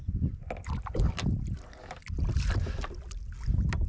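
Gusty wind buffeting the microphone, with short splashes and sloshing of water as a hooked brown trout thrashes at the surface beside a kayak.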